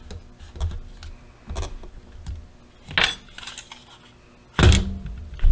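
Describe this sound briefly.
Hard plastic RC truck parts being handled and fitted together by hand: scattered light clicks and knocks.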